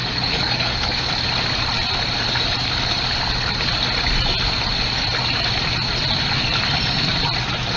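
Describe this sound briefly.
Backyard koi pond water trickling steadily, over a low steady hum.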